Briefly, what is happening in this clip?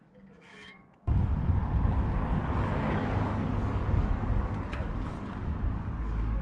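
Hands working a FiberFix emergency cord spoke into a bicycle's rear wheel: light rubbing and a few small metallic clicks.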